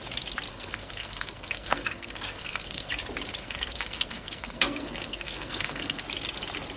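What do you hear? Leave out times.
Tempura-battered mangrove snapper fillets sizzling and crackling steadily in hot oil in a frying pan.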